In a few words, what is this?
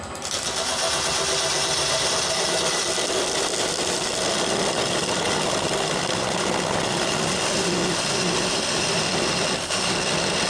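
wood lathe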